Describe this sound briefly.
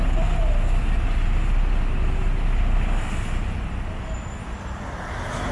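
Bus engines running, a steady low rumble mixed with traffic noise.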